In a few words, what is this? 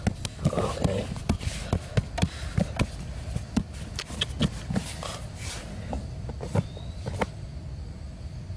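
knocks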